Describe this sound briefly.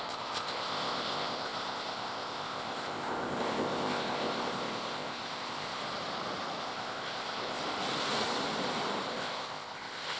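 Sea waves washing onto the beach, with wind on the microphone: a steady rushing that swells and eases.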